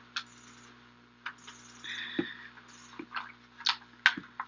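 Scattered small clicks, rustles and breaths close to a podium microphone as a speaker settles in and adjusts her face mask, over a faint steady hum.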